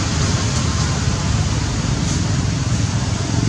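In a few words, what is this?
ambient noise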